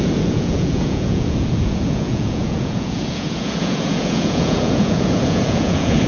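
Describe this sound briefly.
Surf breaking and washing up the sand in a steady rush, with wind on the microphone.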